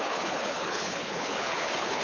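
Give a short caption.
Sea waves washing against a concrete tetrapod breakwater.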